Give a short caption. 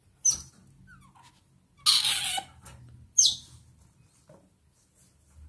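Baby otter giving short, high, falling squeaks, about four in all.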